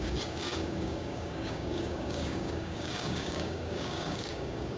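Electrical arcing between wrinkled aluminium-foil electrodes and bread dough in a homemade electric (ohmic) bread oven: a steady crackling hiss with a few sharper flare-ups. The arcs are vaporising the foil and leaving aluminium deposits on the bread.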